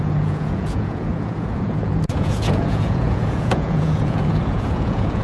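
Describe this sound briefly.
Steady low mechanical hum, like an engine or motor running.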